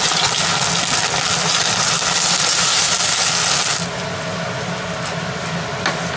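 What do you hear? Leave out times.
Ketchup sauce sizzling in a hot frying pan as it is stirred with a silicone spatula.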